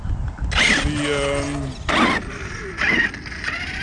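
Radio-controlled monster truck driving off down a gravel-strewn path, its motor and drivetrain whining in repeated bursts, the pitch rising and falling with the throttle.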